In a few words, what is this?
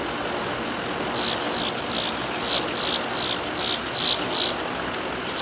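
birds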